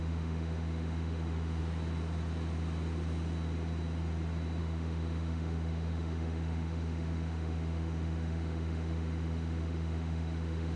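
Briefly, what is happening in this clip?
Engine-driven pump running steadily at full speed, forcing water up a drainpipe in a tall jet.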